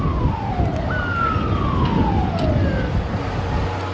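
A siren sounding two falling wails, the second one longer, over a low rumble of street noise.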